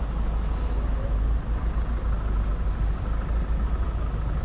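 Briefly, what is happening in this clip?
Street traffic: cars and other vehicles passing on the road, a steady low rumble.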